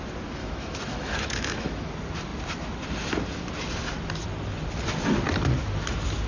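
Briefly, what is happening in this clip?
Hands handling and turning a cardboard product box: scattered rubs, taps and scrapes of cardboard.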